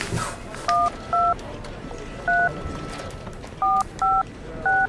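Mobile phone keypad tones as a number is dialled: six short two-note beeps at uneven intervals.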